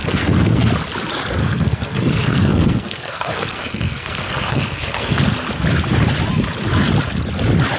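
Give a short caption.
Wind buffeting the microphone, coming in uneven low rumbling gusts over a steady hiss.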